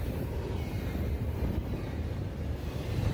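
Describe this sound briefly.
Double-stack intermodal well cars and autoracks of a freight train rolling past close by, a steady loud rumble of wheels on rail.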